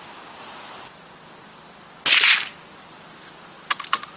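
A single suppressed .22 LR shot from a Weihrauch HW66P bolt-action rimfire rifle firing RWS Target ammunition, about two seconds in, with a short tail after it. Near the end come two quick, sharp clicks.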